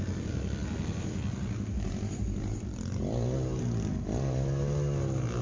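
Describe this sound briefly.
Off-road motorcycle engine running under heavy throttle, its pitch rising and falling again and again as it revs.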